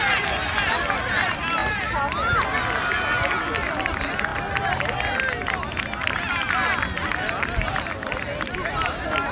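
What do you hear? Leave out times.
Several voices from players and spectators at a children's soccer game, calling and chatting at once, overlapping without clear words, over a low rumble.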